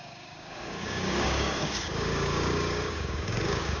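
Motor scooter engine approaching, growing louder from about half a second in and then running steadily.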